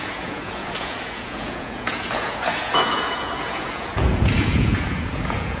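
Ice hockey drill sounds: skates scraping the ice and sharp stick-and-puck hits, with a short pitched ping about three seconds in and a loud knock with a brief ring near the end.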